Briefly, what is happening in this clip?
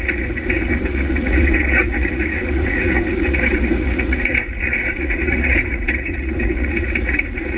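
Off-road vehicle engine running steadily at speed along a bumpy dirt track, heard from a camera mounted on the vehicle, with a constant low rumble underneath.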